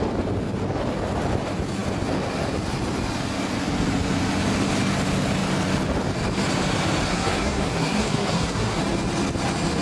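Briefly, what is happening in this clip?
Diesel engine of a Deutz Agrotron TTV 620 tractor running steadily under load while it pulls a disc harrow, mixed with the noise of the harrow working the soil.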